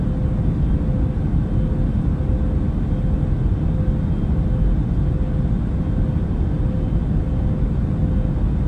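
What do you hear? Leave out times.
Jet airliner cabin noise in flight: a steady, unchanging low rumble with a faint steady hum on top.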